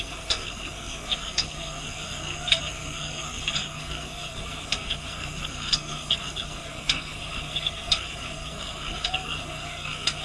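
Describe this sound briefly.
Chorus of frogs calling.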